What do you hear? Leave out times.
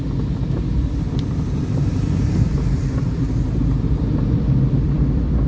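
Car engine running and steady low road rumble, heard from inside the cabin while driving on a wet road.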